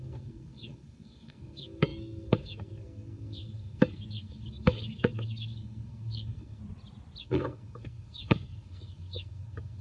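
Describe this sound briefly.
A basketball bouncing on hard ground: single sharp bounces at uneven intervals as it is dribbled and shot.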